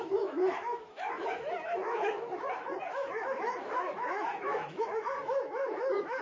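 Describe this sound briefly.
Many dogs barking, yipping and whimpering at once in a continuous, overlapping din.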